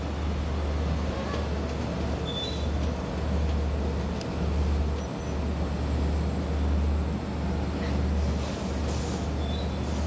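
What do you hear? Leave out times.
Long Island Rail Road diesel passenger train at the station, running with a loud, steady low drone and a few steady higher tones above it.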